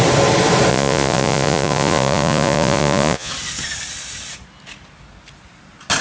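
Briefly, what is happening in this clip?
Carrier rooftop unit's gas heating section running on test.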